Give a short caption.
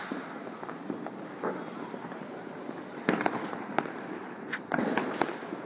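Aerial fireworks and firecrackers going off.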